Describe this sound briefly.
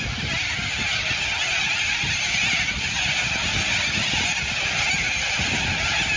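A huge flock of white cockatoos screeching all at once: a dense, unbroken din of harsh calls with a low rumble underneath.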